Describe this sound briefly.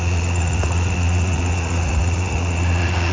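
Crickets and other insects trilling steadily, a fast high pulsing trill over a softer chorus, with a few faint chirps. Beneath them, and louder, runs a steady low mechanical hum.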